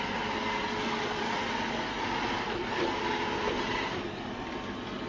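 Dreame F9 robot vacuum running as it drives back to its charging dock: a steady motor hiss with a faint steady hum, easing a little about four seconds in.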